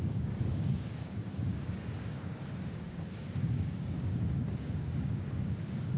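Steady low rumble of wind buffeting an outdoor microphone, with no distinct strikes.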